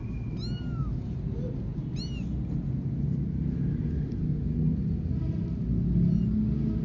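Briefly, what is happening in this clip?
Young kittens mewing.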